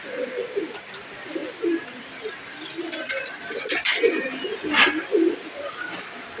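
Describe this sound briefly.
Domestic pigeons cooing over and over in short, low, warbling calls.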